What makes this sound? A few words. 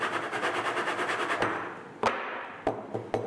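chocolate mould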